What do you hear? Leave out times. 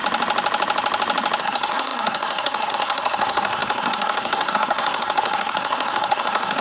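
Paraffin-fired Philips MP 1002 CA Stirling engine generating set running steadily with a fast, even beat.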